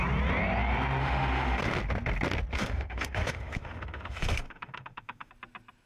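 DJI Phantom quadcopter's motors whining as it falls, their pitch dipping and rising, then a run of sharp cracks and thuds as it crashes through the trees and hits the ground, then a fast ticking that fades out.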